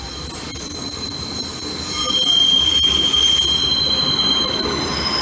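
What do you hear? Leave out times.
Class 142 Pacer diesel railbus pulling away and passing close by, its wheels squealing in several steady high tones over a low rumble.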